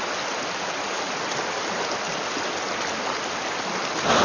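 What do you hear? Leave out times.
Shallow river flowing over stones: a steady rush of water.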